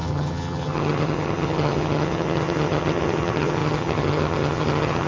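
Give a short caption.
A tanker passing with a steady low engine hum over water noise.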